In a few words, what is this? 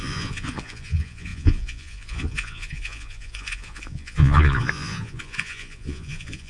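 scuba regulator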